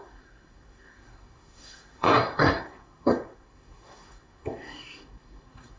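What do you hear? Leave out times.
Wooden spoon and china plate knocking against a frying pan and countertop while shrimp are served: about five short, sharp clacks.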